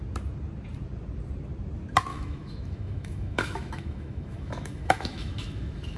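Pickleball paddles hitting a plastic pickleball back and forth in a rally: a string of sharp pops about one every one and a half seconds, the loudest from the near players.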